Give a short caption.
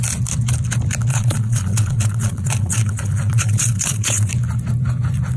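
Holland lop rabbit crunching and tearing at a crisp lettuce leaf, a rapid run of small crunching bites. A steady low hum runs underneath.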